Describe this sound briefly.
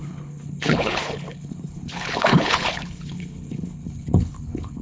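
A hooked redfish splashing at the water's surface beside the boat.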